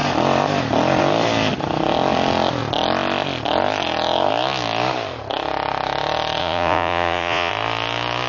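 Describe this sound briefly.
Sport quad ATV engine revving up and falling back again and again as it is ridden through snow, its pitch rising and dropping with the throttle.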